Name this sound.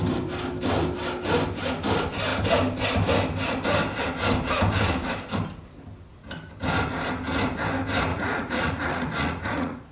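jeweler's saw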